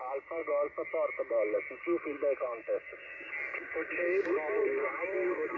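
Voice of a distant ham station received on a shortwave transceiver over single sideband on the 40 m band: thin, narrow-band speech with no bass, with a faint steady whine in the upper part of the voice range.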